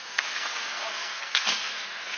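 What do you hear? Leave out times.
Ice hockey play heard from rink-side: skates hissing and scraping on the ice, with sharp clacks of sticks and puck several times and spectators talking.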